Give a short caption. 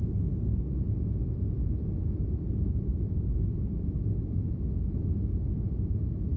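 Boeing 757-200's jet engines heard from inside the passenger cabin.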